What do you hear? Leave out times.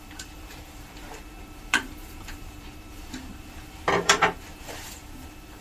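Scattered light metallic clicks and knocks of an eccentric chuck being handled and fitted on a wood lathe.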